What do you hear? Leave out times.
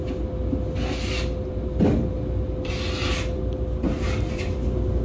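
Snow being crunched and scraped in short, irregular rasps.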